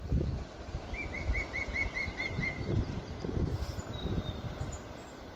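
Outdoor ambience with a small bird calling a quick run of about eight repeated short notes, about five a second, beginning half a second in. Irregular low rumbles sit underneath and die away near the end.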